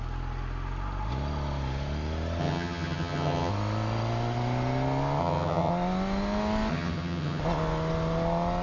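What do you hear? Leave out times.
Suzuki GSX-R750 inline-four engine cruising steadily at highway speed under heavy wind noise.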